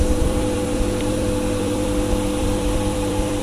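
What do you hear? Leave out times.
Steady hum of a coffee vending machine running, made of several held tones.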